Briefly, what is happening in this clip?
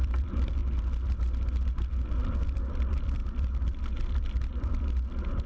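A steady, loud low rumble with a faint background din over it.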